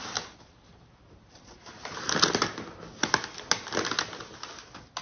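Small paintbrush stroking and dabbing paint onto a canvas: faint, dry scratchy rasps in quick clusters, mostly from about two seconds in.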